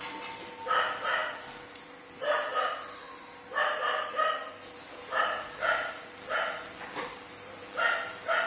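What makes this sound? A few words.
dog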